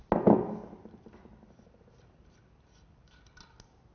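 Shimano HG cassette lock ring giving one sharp metallic crack about a third of a second in as it breaks loose under the lock ring tool. Faint clicks and rubbing follow near the end as the loosened lock ring is handled off the cassette.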